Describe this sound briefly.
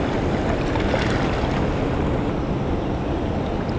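Steady rush of floodwater pouring over a concrete spillway and churning below it, with a few faint ticks.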